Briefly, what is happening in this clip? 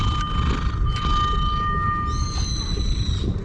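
Tabby cat purring with a steady low rumble right at the microphone while being stroked.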